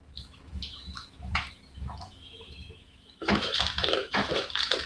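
French fries being eaten close to the microphone: chewing mouth sounds and the light clicks of fingers picking fries from a bowl, with a louder, denser stretch of crackling about three and a half seconds in.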